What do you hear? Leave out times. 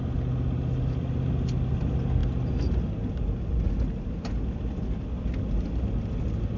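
A vehicle driving slowly on a dirt road: a steady low engine drone with tyre rumble on the unpaved surface, and a few sharp clicks.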